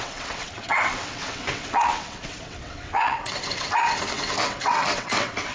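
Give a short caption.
Industrial single-needle sewing machine stitching in short runs.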